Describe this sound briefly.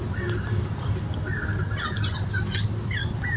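Many short bird chirps over a steady high insect trill.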